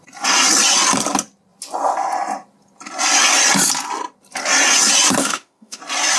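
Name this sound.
toy car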